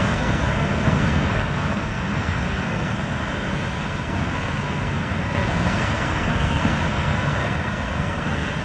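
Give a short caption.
Boeing 737 airliner's twin turbofan engines running at taxi power as the jet rolls slowly past, a steady, even rushing jet noise.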